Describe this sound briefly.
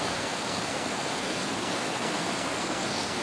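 Mountain stream cascading in whitewater over boulders: a steady, even rush of water.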